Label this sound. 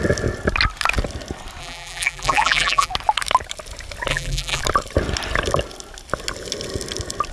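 underwater water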